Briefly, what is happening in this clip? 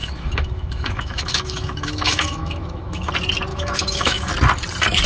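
A bunch of keys jangling and clinking in the hand, many small irregular clicks.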